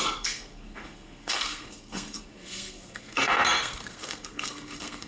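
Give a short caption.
Irregular clinks and knocks of a spoon and biscuits against a plate and a glass baking dish, with crinkling of a plastic biscuit wrapper being opened.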